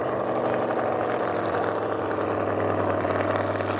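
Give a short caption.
750-horsepower race boat's engine running hard across open water, with the hiss of its hull spray.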